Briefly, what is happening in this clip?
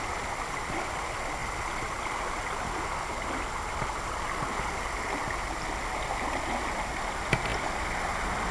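Shallow creek running over rocks in riffles, a steady rushing of water.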